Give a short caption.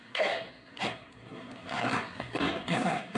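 A thin knife blade cutting through corrugated cardboard: a few separate sharp stabs.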